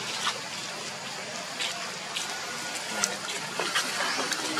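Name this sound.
ambience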